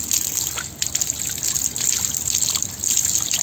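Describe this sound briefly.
Water running from a plastic wall tap and splashing as hands and face are rinsed under it, as in wudu ablution.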